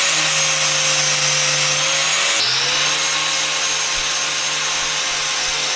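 Angle grinder with an abrasive disc running steadily against a metal nut clamped in a vise, grinding its surface clean. The motor whine holds steady, with a slight shift in pitch about two and a half seconds in.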